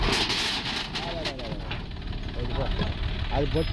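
John Deere 5050E tractor's three-cylinder diesel running steadily as its front dozer blade pushes into a pile of bricks. For the first second and a half or so, the bricks and rubble scrape and clatter against the blade; after that the engine runs on alone.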